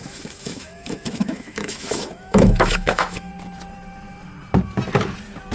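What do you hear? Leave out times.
Boxes of trading cards being handled and set down on a table: a string of irregular thunks and knocks with light rustling.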